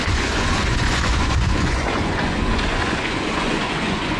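Wind buffeting the microphone over the rolling of a mountain bike's knobby tyres on a dirt fire road, with a few faint clicks and rattles.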